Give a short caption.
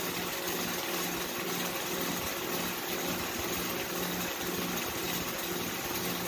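A motor running steadily with an even hum that holds the same level throughout.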